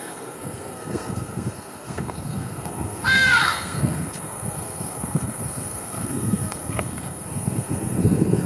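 A bird gives a single loud call about three seconds in, a short caw that rises and falls in pitch, over low rustling noise.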